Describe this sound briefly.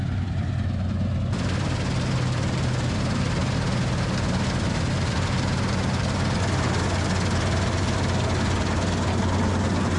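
Combine harvester running steadily at working speed: a deep diesel engine drone under a wide mechanical rush.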